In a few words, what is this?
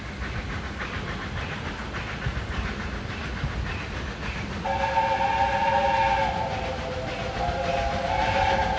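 steam locomotive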